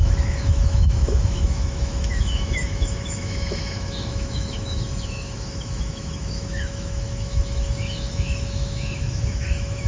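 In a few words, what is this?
wind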